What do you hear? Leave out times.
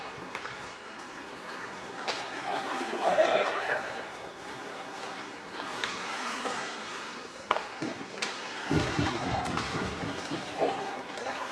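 Ice hockey in an indoor rink: sharp clacks of sticks and puck and thuds against the boards throughout, with shouting voices of players and onlookers at intervals.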